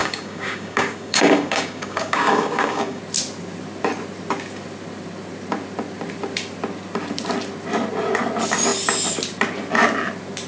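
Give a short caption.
Handling noise of plastic iPad dock-connector cables and adapters: scattered clicks and light knocks as connectors are unplugged and picked up.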